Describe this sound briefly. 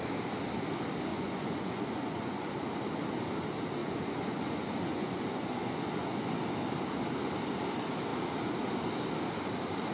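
Steady roar of breaking sea surf, an even rushing noise with no single waves standing out.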